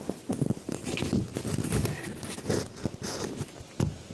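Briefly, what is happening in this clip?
Handling noise.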